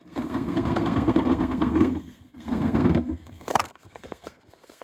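A patio table dragged across a tiled floor, scraping in two long pushes, then a single knock.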